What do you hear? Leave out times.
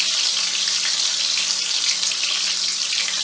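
Floured pork chops frying in hot oil in a stainless steel skillet: a loud, steady sizzle that starts suddenly as the chops go into the pan, with a few sharp clicks.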